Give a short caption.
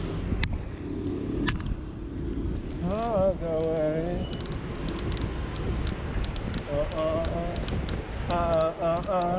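Steady wind and road rumble on a bicycle-mounted action camera while riding through city streets.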